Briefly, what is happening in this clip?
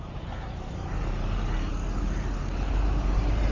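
Road traffic passing on a busy city road, cars and a bus going by.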